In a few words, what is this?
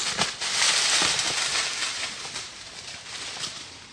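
bow shot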